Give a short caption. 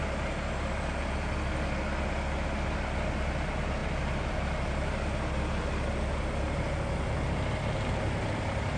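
DAF XF 95.430 truck's diesel engine idling steadily.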